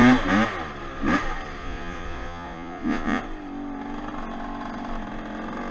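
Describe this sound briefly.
Yamaha Blaster's single-cylinder two-stroke engine revving up and down as the quad is ridden over dirt.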